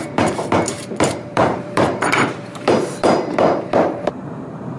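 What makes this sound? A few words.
hammer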